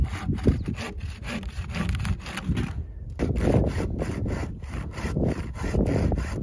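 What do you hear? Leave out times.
Folding hand saw cutting through a log in quick, even back-and-forth strokes.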